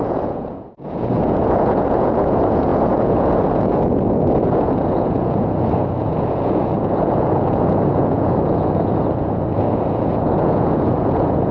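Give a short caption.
Wind rushing over a helmet-mounted microphone on a moving motorcycle, with the 2007 Triumph America's 865 cc parallel-twin engine running steadily underneath at road speed.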